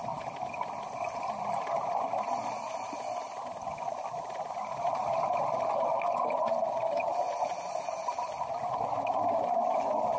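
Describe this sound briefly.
Scuba diver breathing underwater through a regulator, with gurgling exhalation bubbles.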